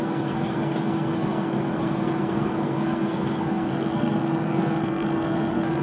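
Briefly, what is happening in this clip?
Inside the passenger cabin of an E3-series Shinkansen train running at a steady speed.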